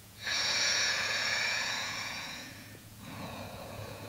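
A person breathing deeply into the microphone: one long breath starting about half a second in and fading over about two seconds, then a fainter breath.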